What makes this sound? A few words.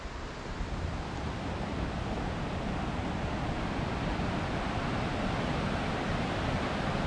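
waterfall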